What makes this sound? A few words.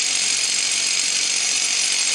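power tool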